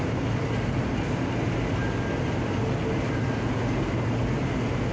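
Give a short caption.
Heavy rain pouring steadily onto wet pavement: a dense, even hiss with a low rumble underneath.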